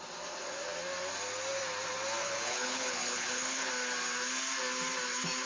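Countertop blender motor spinning up and running hard, its pitch wavering, with a glass jar packed with roasted butternut squash chunks and olive oil. The mix is too thick for the blades to pull down, so it is not yet blending. A single sharp knock about five and a half seconds in.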